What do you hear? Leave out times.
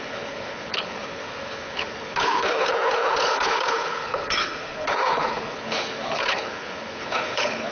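Thick steel tie wire being pulled through and twisted tight to lash an engine to a wooden pallet: irregular clicks, taps and scraping.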